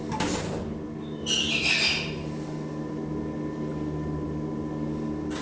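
1974 DEVE hydraulic elevator travelling, a steady low hum from its drive, with a short high-pitched noise about one and a half seconds in. Near the end a loud rushing noise sets in as the car reaches the landing.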